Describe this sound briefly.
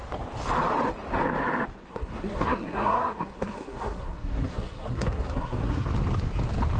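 Santa Cruz Nomad full-suspension mountain bike running fast down a rough dirt trail: tyres rolling over dirt, roots and rocks, with the frame and drivetrain clattering irregularly. A heavy, steady rumble of wind buffets the microphone throughout.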